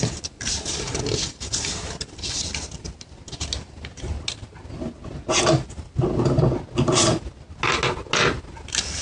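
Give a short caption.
A sheet of origami paper rustling and sliding under the fingers as it is folded and creased by hand.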